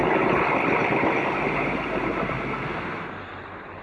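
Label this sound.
fire engine horn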